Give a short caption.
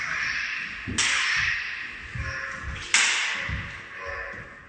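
LED lightsabers clashing in sparring.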